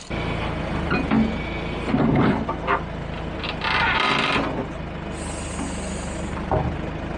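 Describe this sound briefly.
A backhoe running and digging with its bucket, steady engine sound with loud scraping of soil and rock in surges.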